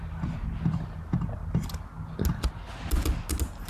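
Computer keyboard keystrokes: a few light taps, then a quick run of sharper clicks between about two and a half and three and a half seconds in.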